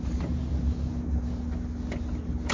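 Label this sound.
vehicle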